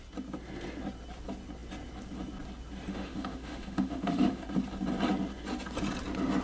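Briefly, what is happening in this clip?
Close-up handling noise as hands work thin wire through a small hole in a dollhouse's wooden wall: rubbing and scraping.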